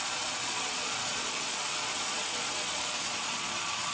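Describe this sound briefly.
Sawmill band saw ripping lengthwise through a squared pine beam on the log carriage: a steady, hissy sawing noise of the blade in the wood, shifting slightly in level a few times.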